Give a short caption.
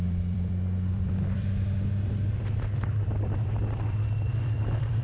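Motorcycle engine running at a steady cruising speed, a loud low drone, with wind rushing over the microphone.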